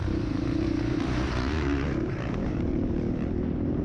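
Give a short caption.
Motocross bike engine under hard riding, its pitch climbing and dropping again and again as the throttle opens and closes.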